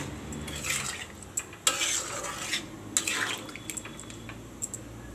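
Steel spatula scraping and clinking against a metal kadai while stirring a thick prawn and potato curry, a stroke about once a second, easing off about three and a half seconds in.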